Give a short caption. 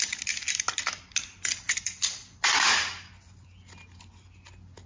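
Locking pliers clicking, rattling and scraping on a drilled-out, collapsed broken exhaust manifold bolt as it is worked loose from the cylinder head: many sharp metal clicks.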